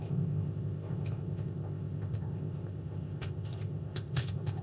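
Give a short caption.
Bottle of apple cider vinegar being handled: its cap is unscrewed, vinegar is poured out as a capful and tipped into a steel water bowl, making scattered small clicks and taps and a short pour. All of it sits over a steady low hum.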